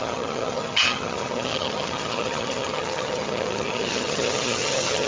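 Food frying in a hot steel wok as chicken pieces are tossed in and stirred with a metal ladle. A sharp clank of the ladle on the wok about a second in, and the sizzle gets louder after about four seconds.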